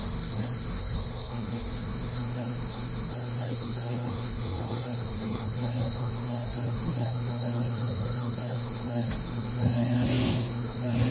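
Crickets trilling steadily in the grass, a continuous high-pitched ringing, over a low steady drone. A few soft knocks near the start and about nine and a half seconds in.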